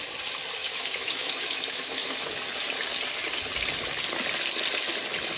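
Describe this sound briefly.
Pieces of flour-coated, seasoned fish frying in hot oil, a steady sizzle with fine crackling, as the fish browns.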